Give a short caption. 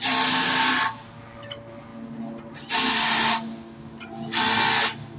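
A power tool run in four bursts: three short ones.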